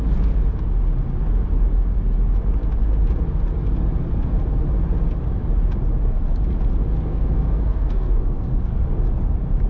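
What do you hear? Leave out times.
A moving car's engine and road noise heard from inside the cabin: a loud, steady low rumble, with a faint engine hum that drifts up and down in pitch as the car speeds up and slows in traffic.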